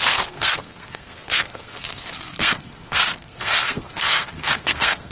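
Work-gloved hand rubbing and scraping over the surface of a whole deer carcass on a spit: a quick cluster of rubbing strokes at the start, then single strokes spaced about half a second to a second apart.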